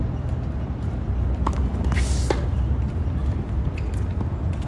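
Tennis ball struck with a racket: one sharp crack about halfway through, just after a short hiss, with a fainter knock a moment before, over a low steady rumble.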